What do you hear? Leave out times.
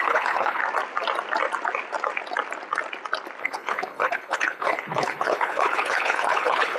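Audience applauding.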